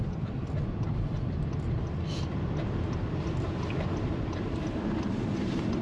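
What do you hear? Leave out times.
Steady road and engine noise of a Honda car heard from inside its cabin while driving in traffic.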